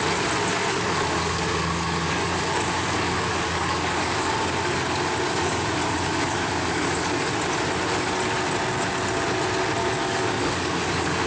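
Kubota combine harvester's diesel engine running steadily as the tracked machine crawls through deep mud, a constant drone with no breaks or changes in speed.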